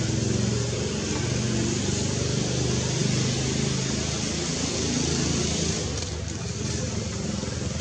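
Steady low hum of a running engine under a broad outdoor hiss, the hum easing a little after about five seconds.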